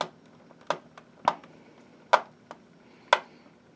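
About six small, sharp clicks at uneven intervals as a micro screwdriver turns out the screws of a laptop's plastic bottom cover.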